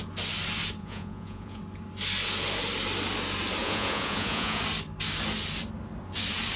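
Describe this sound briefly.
Compressed-air paint spray gun spraying primer, a steady hiss.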